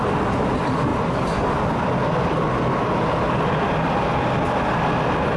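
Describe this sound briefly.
Interior noise of a C751B metro train car running on the line: a steady rumble of wheels and running gear.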